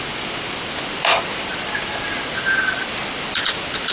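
A few isolated computer keyboard keystrokes over faint room tone: a single click about a second in and a quick pair near the end.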